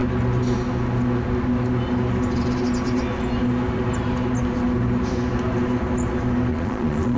vent of an underground tank for the park water fountain